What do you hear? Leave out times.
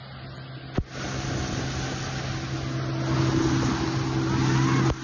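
Boat motor running steadily at speed.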